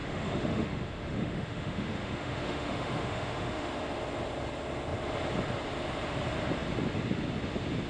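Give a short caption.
Car driving on a dirt road: a steady engine hum under road and tyre noise.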